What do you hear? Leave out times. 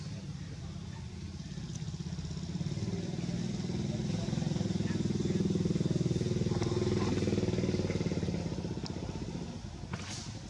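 A motor vehicle engine passing.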